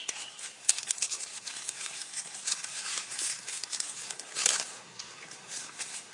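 Irregular crackling and rustling of a cast net and wet fish being handled, with a louder rustle nearly four and a half seconds in.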